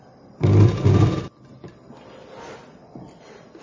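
Domestic sewing machine stitching through blouse fabric in one short run of about a second, then stopping, with faint fabric handling after.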